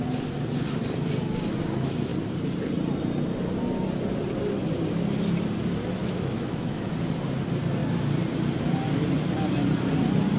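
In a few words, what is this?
insect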